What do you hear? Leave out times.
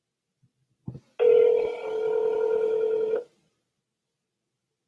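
Telephone line: a click.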